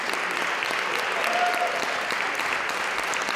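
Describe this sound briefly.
Audience applauding.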